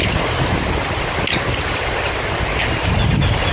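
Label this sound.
footsteps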